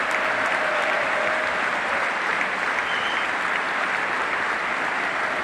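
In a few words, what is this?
applause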